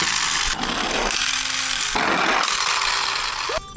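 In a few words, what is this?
toy car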